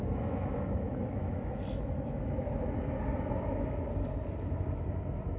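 Helicopter flying overhead: a steady drone of rotor and engine that slowly fades.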